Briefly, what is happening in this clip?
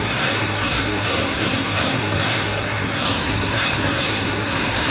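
Steady low mechanical hum.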